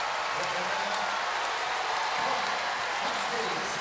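Volleyball spectators cheering and clapping for a point won on a block at the net: a steady crowd noise with shouting voices in it.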